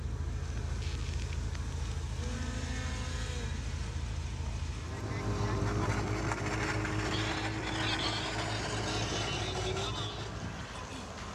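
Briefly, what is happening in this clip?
A Bentley Continental Supersports' twin-turbo W12 engine idling as a steady low pulsing note, with voices in the background.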